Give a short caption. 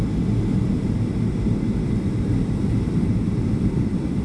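Steady low roar inside the cabin of a Boeing 737 on approach to land, the jet engines and rushing air heard from a window seat.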